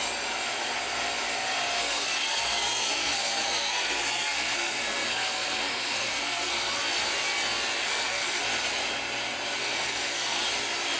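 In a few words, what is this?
table saw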